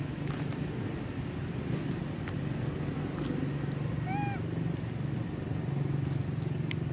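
A macaque gives one short, high, arching squeak about four and a half seconds in, over a steady low rumble and scattered small clicks.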